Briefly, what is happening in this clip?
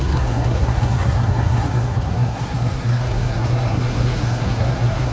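Steady low drone of a fishing boat's engine and deck machinery.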